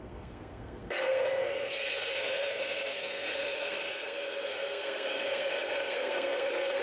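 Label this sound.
miter saw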